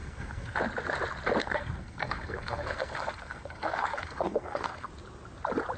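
A hooked crappie, about twelve inches long, splashing at the surface beside a kayak as it is reeled in and landed: a run of irregular splashes lasting several seconds.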